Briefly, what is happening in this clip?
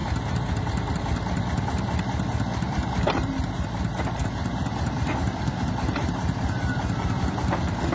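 Diesel engines of a mini excavator and a three-wheeled công nông truck running steadily as the excavator works its grab bucket.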